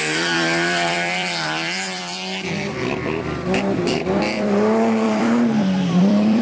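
Engines of stock cars running hard on a dirt track, the engine note rising and falling as the drivers rev and lift through the corner. About three seconds in a different car's engine takes over, with a few sharp knocks a second later.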